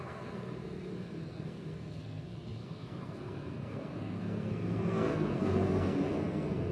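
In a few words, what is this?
vehicle engine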